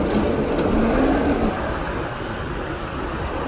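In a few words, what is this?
river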